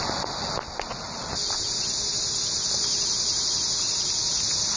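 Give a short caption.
A steady, high-pitched chorus of insects.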